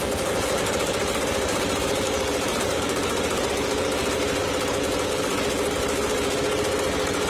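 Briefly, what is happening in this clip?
Ducati Desmosedici MotoGP bike being started with an external rear-wheel starter.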